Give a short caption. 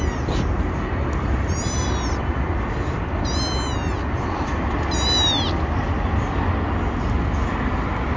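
A tabby kitten meowing.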